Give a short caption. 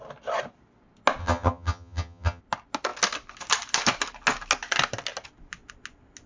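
Small plastic toy figures handled at close range, with quick clicks and taps.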